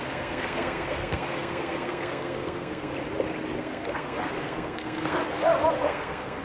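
Beach ambience: a steady wash of calm sea water and wind with a faint steady hum underneath, and faint distant voices briefly about two-thirds of the way through and again near the end.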